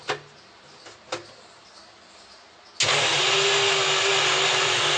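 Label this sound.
mixer grinder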